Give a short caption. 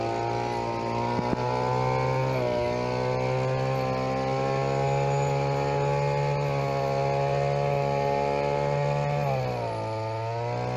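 Brush cutter's 2 HP engine running at high revs while cutting tall grass.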